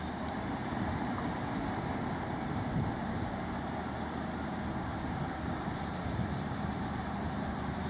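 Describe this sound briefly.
Diesel engine of a Class 153 Sprinter multiple unit (Cummins underfloor diesel) running at the platform.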